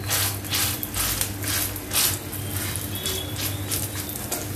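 Wet fingers patting and pressing a ball of thalipeeth dough flat in an oiled nonstick pan: a run of soft, squishy pats, about two or three a second.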